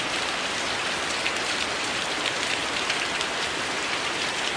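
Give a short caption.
Steady rain falling on a window: a constant hiss with many sharp individual drops ticking through it.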